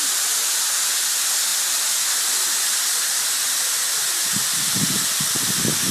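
Hanakapiai Falls pouring into its plunge pool: a steady, even rushing hiss of falling water. Irregular low rumbling starts about four and a half seconds in.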